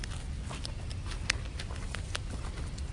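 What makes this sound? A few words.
mole rat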